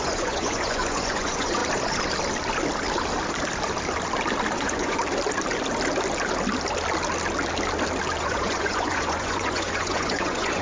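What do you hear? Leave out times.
Steady sound of flowing water like a running stream, used as a relaxation sound bed.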